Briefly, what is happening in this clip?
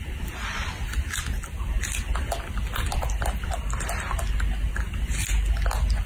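Baby macaque chewing and biting a strawberry: many short wet mouth clicks and smacks at an uneven pace over a steady low hum.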